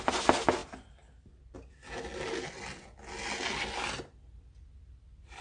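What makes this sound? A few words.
sand scraping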